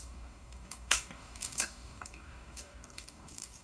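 Cooked snow crab leg shell cracking and snapping as it is broken apart by hand to get the meat out: a scattering of separate sharp cracks, the loudest about a second in.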